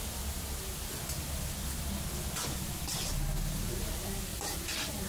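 Greens and toor dal frying in a metal kadai over a steady sizzle, with several short scrapes of a metal spatula against the pan as the mix is stirred.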